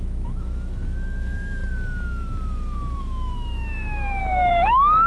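Ambulance siren wailing: the tone rises, falls slowly over about three seconds, then sweeps sharply back up near the end, suddenly louder as it comes closer.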